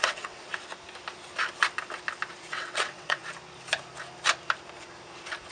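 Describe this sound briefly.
Hand pulling the factory spark plug tool from its holder in the engine bay: a string of irregular clicks and knocks.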